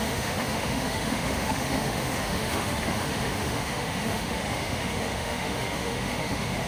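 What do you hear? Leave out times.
Shallow stream water running steadily over a rocky bed, an even wash of water noise.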